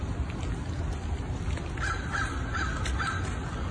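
A crow cawing about four times in quick succession, starting about halfway through, over a steady low rumble.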